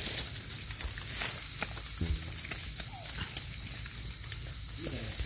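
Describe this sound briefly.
Steady high-pitched chirring of night insects, with scattered short crackles and rustles as hands dig in sandy soil and pull up termite mushrooms.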